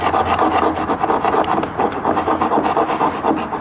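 Hand scraper rubbing back and forth on a small turned wooden furniture leg in quick strokes, several a second, scraping off old red-green paint and lacquer to bare wood.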